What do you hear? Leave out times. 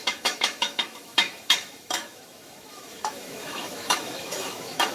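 Two metal kata-kat blades striking and scraping a large flat griddle as offal and butter are chopped, over the sizzle of frying fat.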